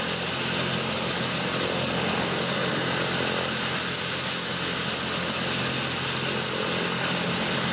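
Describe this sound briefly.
Kazan Ansat helicopter running on the ground with its main rotor turning: the steady, high whine of its twin Pratt & Whitney PW207K turboshaft engines over the rush of the rotor.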